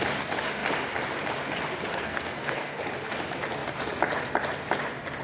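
An audience of students applauding, starting at once and slowly dying away near the end.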